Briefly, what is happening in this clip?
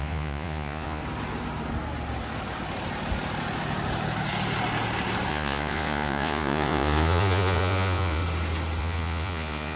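The diesel engine of a 2012 Pierce Quantum fire engine drives past.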